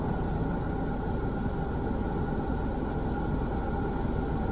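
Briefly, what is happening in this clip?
Steady low rumble of a car stopped in traffic with its engine idling, heard from inside the cabin.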